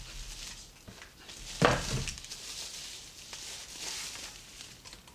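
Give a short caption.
Cardboard box opened and plastic packaging rustling and crinkling as a ring light is pulled out and unwrapped.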